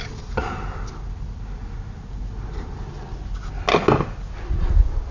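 A wall light-switch cover plate being worked off with a screwdriver, with small clicks. About three and a half seconds in there is a loud clatter of hard objects as the plate and screwdriver are set down on the shelf, followed by a couple of dull thumps.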